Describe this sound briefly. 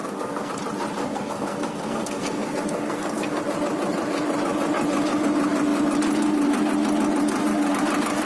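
Farm tractor's diesel engine running steadily under load while pulling a row-crop cultivator, with a fast, even clatter.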